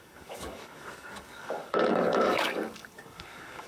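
A splash as a released flathead is let go and kicks away into the water, a single rush of water about halfway through that fades within about a second.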